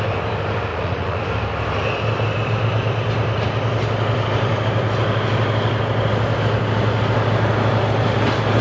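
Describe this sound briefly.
Sagano Scenic Railway Torokko train running, its wheels clicking over the rail joints, over a steady low drone from the DE10 diesel locomotive.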